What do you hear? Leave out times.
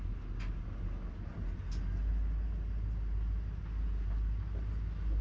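Chevrolet C5500 dump truck's Duramax diesel running as it pulls a gooseneck trailer, a steady deep rumble.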